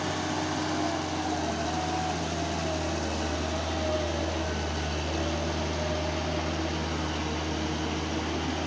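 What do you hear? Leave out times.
Caterpillar D6G crawler bulldozer's six-cylinder diesel running steadily under load as it pushes earth, with a high squeal that wavers in pitch.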